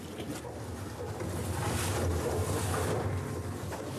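Motorboat engine running with a steady low hum, under rushing wind and water noise that grows louder toward the middle.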